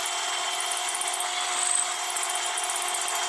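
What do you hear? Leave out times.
Metal lathe cutting a naval brass gear blank. The spinning chuck and the tool shaving brass make a steady hiss with several steady ringing tones.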